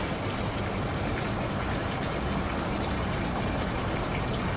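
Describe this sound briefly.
Steady rushing background noise with a low hum under it, unchanging throughout.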